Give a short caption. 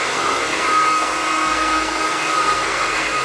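Handheld electric hot-air blower (soprador) running steadily on its cold-air setting, a broad rushing hiss with a high motor whine, blowing across a wet liquid floor coating to drag the pigment.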